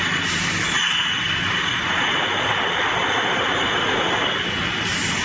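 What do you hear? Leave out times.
Automatic bottle depalletizer and conveyor line running, a steady mechanical din with a thin high whine and a low hum.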